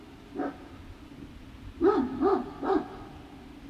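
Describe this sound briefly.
Great Danes barking.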